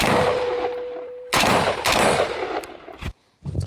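Two shots from an AR-15 rifle fitted with a muzzle brake, about a second and a half apart, each with a long echo off the range. A faint steady ringing tone follows the first shot, and a few light clicks come near the end.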